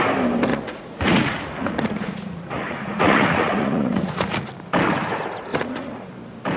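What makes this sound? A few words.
rifle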